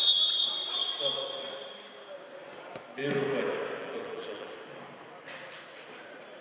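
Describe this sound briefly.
Belt-wrestling bout on a padded mat in a reverberant sports hall: voices talk and call around the mat.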